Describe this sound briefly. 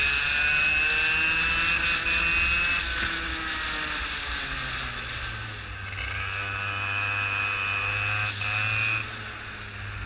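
Racing go-kart engine heard from onboard, its pitch climbing as it accelerates and falling back several times as it slows, over and over around the track. A steady high whine runs above the engine.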